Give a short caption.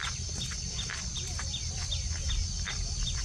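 Outdoor ambience with birds calling. A steady high drone and light, regular clicks fill the first part.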